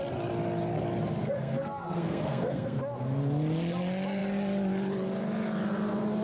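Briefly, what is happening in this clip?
Engines of several autocross cars revving hard on a dirt track, their pitch climbing through each gear and dropping sharply at the shifts, again and again as the cars race past.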